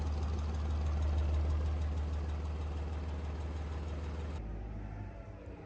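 2022 Cummins L9 8.9-litre six-cylinder turbocharged diesel running steadily at idle on a test stand. About four seconds in it cuts off abruptly, leaving a much quieter low rumble.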